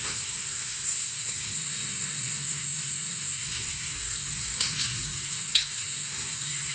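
Steady high-pitched insect drone of a summer forest, under a low steady hum that fades out near the end. A few light clicks come about four and a half and five and a half seconds in.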